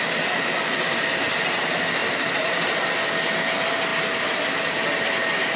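Water spraying from a robotic aircraft-washing arm and falling onto the hangar floor: a steady hiss, with a faint high whine held under it.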